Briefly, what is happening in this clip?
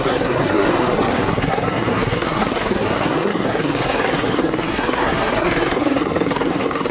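Rotor and engine noise from low-flying military rotorcraft, a CH-47 Chinook and V-22 Osprey tiltrotors.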